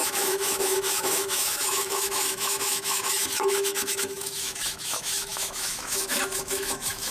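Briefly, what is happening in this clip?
A grimy old garden tractor being scrubbed by hand with cleaner.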